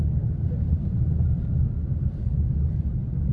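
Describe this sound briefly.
Electric commuter train heard from inside the passenger car: a steady low rumble of wheels on rails, growing gradually quieter as the train slows into a station.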